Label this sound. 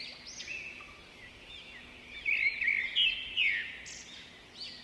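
bird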